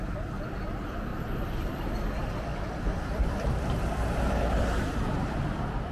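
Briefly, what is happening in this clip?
Road traffic passing on the bridge roadway.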